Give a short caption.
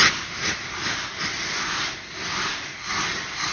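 Hand-held saites, cardboard tubes packed with gunpowder, hissing and spraying sparks.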